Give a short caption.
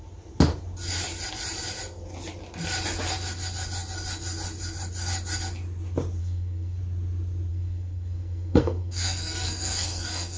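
Ultra-fine glitter being shaken from a shaker-top jar onto a tumbler coated in double-sided adhesive and worked in by hand.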